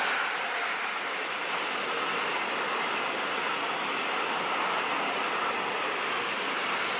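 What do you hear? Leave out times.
Freight train of silo hopper wagons behind an electric locomotive passing close by.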